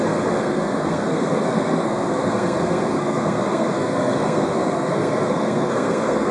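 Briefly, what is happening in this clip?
Steady running noise of a Newark AirTrain monorail car moving along its guideway, heard from inside the car.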